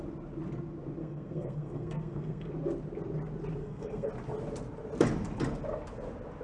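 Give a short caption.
Aluminum jon boat being winched up onto its trailer with a hand-cranked trailer winch: a steady rumbling scrape of the metal hull sliding up the trailer.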